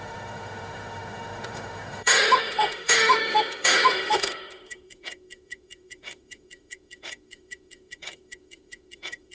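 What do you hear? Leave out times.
A film projector's steady hum.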